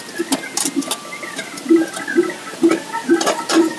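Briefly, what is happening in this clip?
Blind rivets being handled and set with a hand pop-rivet gun on a sheet-metal panel: small metallic clicks and ticks from the rivets and the tool's jaws.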